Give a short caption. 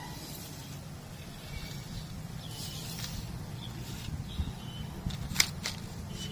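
Outdoor pond-side ambience with a steady low background noise and faint bird calls.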